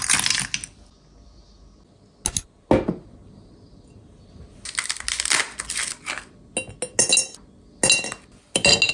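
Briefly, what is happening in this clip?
Aluminium Nespresso coffee capsules clattering and clinking into a glass bowl in a series of short pours, with quiet gaps between them.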